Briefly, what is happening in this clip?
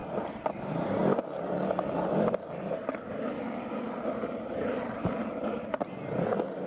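Skateboard wheels rolling over concrete: a steady rumble with a few sharp clicks along the way.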